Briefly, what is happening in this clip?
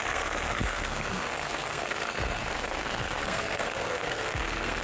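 Heavy rain pouring steadily, a dense even hiss on the water and vegetation, with a few louder close drops.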